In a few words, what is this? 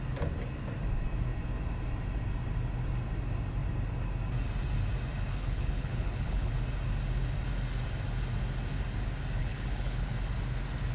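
cooking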